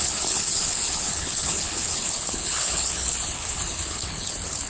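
Curry gravy boiling in a clay pot, a steady hiss, as pieces of cut kuche (freshwater mud eel) are tipped into it.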